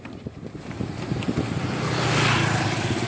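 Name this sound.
motorcycle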